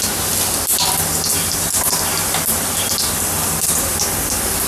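Cumin seeds crackling in hot oil in an aluminium kadhai: irregular sharp pops and ticks over a steady sizzling hiss.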